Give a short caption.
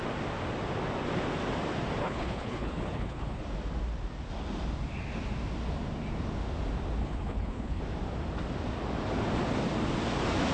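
Ocean surf breaking below a pier, mixed with wind buffeting the microphone.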